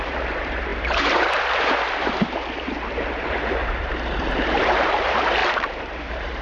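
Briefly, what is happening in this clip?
Rushing water noise.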